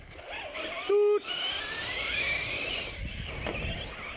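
Radio-controlled short-course truck's motor whining, rising and falling in pitch as it drives, with rough tyre-on-dirt noise in the second half.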